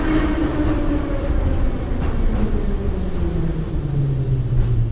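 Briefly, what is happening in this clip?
Metro train pulling into the station and braking: the whine of its electric traction motors falls steadily in pitch over a heavy rumble.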